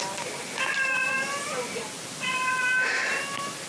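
A domestic cat meowing twice, faintly, each call about a second long, with a light click near the end.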